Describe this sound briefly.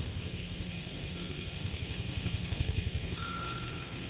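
Cicadas shrilling in a dense, steady chorus.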